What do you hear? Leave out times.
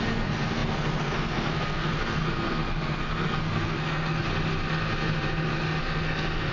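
Large farm-tractor diesel engines running steadily, a John Deere tractor pulling a Kinze grain cart close by; the engine note shifts slightly a couple of times.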